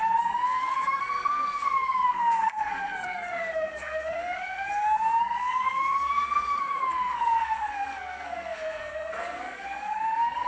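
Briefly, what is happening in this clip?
Emergency vehicle siren wailing.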